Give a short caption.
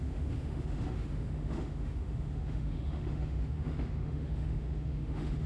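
Passenger train hauled by a D20E diesel locomotive rolling past, with a steady low engine drone and wheels clicking over the rail joints.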